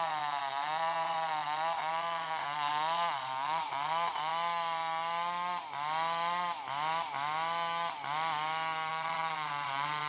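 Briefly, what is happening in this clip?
Chainsaw sawing through a large felled log.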